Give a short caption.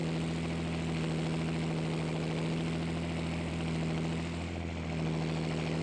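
Straight-piped John Deere tractor diesel engines working steadily under load while moldboard plowing.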